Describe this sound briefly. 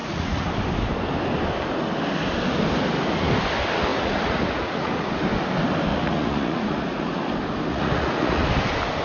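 Small waves breaking and washing up a shell beach.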